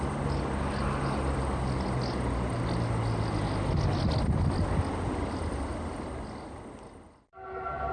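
Crickets chirping in a steady high-pitched trill over the low hum of a Siemens Smartron electric locomotive approaching with a freight train, with a few low thumps about four seconds in. The sound fades out near the end, and a new steady tone starts just after.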